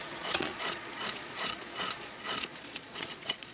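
Climbing perch being scaled by scraping it against the edge of a curved boti blade: a quick, uneven run of rasping scrapes, about two or three a second.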